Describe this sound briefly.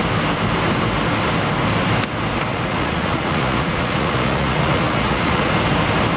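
Steady cabin noise of a Boeing 777-200ER taxiing, heard from a window seat beside the wing. It is the even rush of its Rolls-Royce Trent 892 turbofans at taxi power, with a faint steady high whine.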